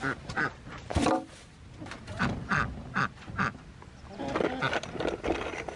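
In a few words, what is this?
cordless drill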